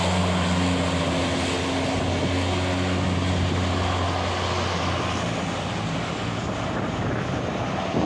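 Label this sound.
seaplane engine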